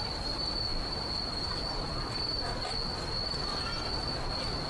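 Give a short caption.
An insect singing one steady, unbroken high-pitched note, over a low hum, with a few scattered clicks.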